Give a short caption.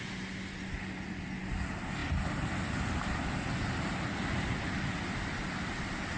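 Small waves breaking and washing up a sandy beach.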